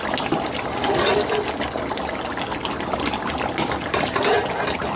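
Hot pot of meat broth simmering, with quiet, irregular bubbling pops and small ticks.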